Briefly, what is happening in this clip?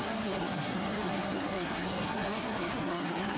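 Ocean surf washing up on a sandy beach, with wind buffeting the microphone. A steady rush of noise that swells and eases.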